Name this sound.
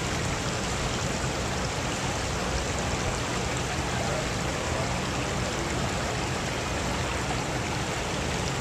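stream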